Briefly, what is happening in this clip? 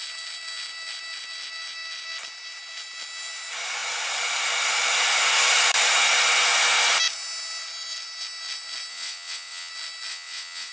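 AC TIG welding arc on aluminum buzzing steadily with an even hiss.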